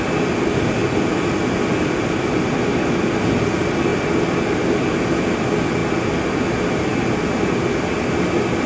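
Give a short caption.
Film printing machine running a plastic web over its rollers: a steady mechanical drone with a thin high whine above it.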